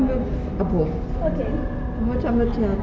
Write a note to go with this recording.
At the box office of the theatre. The sound of the amplified voice of the ticket agent and the voices of customers and other guests in the stone floor theatre entry. soundmap nrw - social ambiences, sonic states and topographic field recordings